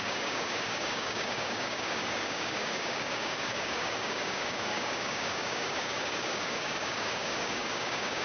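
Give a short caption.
Waterfall's falling water rushing steadily, a dense, even hiss that barely changes.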